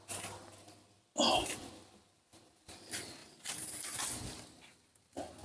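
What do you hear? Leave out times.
A metal kettle being carried and set down on a cloth on the floor, with handling noise.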